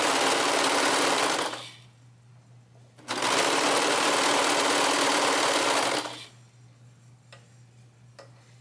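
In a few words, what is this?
serger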